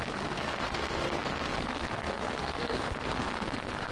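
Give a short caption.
Steady rain falling, a dense even patter, with faint distant shouts.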